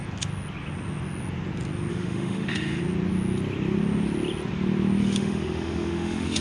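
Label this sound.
engine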